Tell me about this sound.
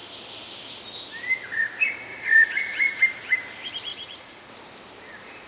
birds singing in a silent forest